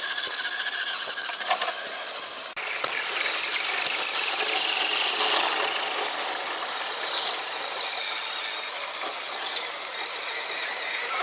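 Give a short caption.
Axial SCX10 radio-controlled crawler's electric motor and geartrain whining as it crawls over rough ground, rising and falling.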